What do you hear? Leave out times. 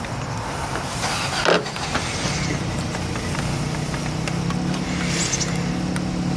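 Hands working small quick-splice wire connectors onto a scooter's brake-light wiring.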